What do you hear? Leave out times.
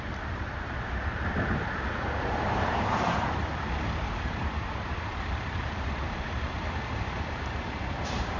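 Fire engine's motor rumbling as the truck pulls out and passes.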